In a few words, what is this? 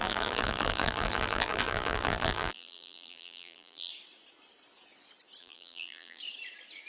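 tractor engine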